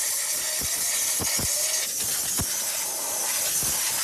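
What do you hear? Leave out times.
A strong jet of air hissing steadily as it blows packed dirt out of a variable frequency drive's heat sink and cooling fan.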